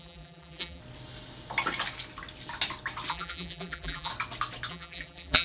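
A face-painting brush being rinsed in a cup of water: a quick run of swishing and clinking against the cup, then one sharp tap near the end.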